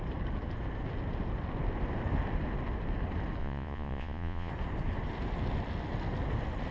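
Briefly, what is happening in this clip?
Wind buffeting the microphone of a bike-mounted action camera during a fast ride, over a steady low rumble of bicycle tyres on cobblestones.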